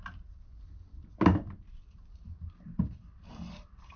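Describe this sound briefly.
Small metal parts being handled and set down on a workbench after soaking in rust remover: rubbing and rustling of gloved hands, with a few sharp knocks and clatters.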